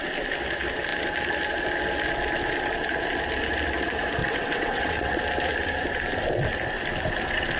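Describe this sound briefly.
Underwater sound picked up through a dive camera's housing.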